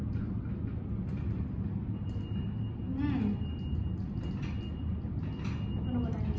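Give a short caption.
Inside a slow MEI hydraulic elevator car on the way down: a steady low rumble of the car's travel, shaky and rattling.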